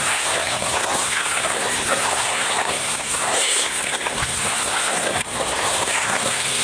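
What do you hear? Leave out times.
Footsteps splashing and sloshing through waterlogged swamp grass.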